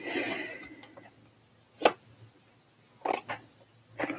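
Foil booster-pack wrapper crinkling briefly as the trading cards are slid out. Then a sharp click about two seconds in and a few lighter taps of the card stack being handled.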